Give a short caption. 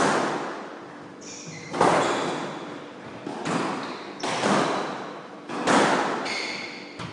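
Squash ball struck back and forth in a rally.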